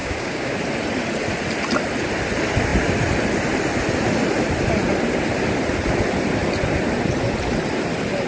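Steady wash of sea surf, an even rushing noise with a low uneven rumble beneath it.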